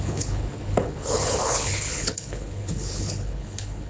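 Hands rubbing and sliding over a large cardboard box: a rough scraping of cardboard with a few sharp taps, the longest scrape about a second in.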